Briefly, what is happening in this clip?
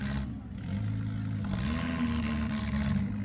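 Demolition derby cars' engines running loudly, revving up and dropping back a few times.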